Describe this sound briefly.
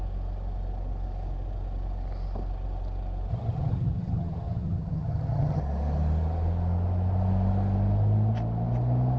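BMW M Roadster's straight-six engine pulling away.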